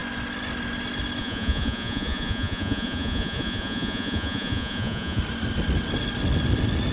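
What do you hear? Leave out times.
Motorcycle engine pulling away.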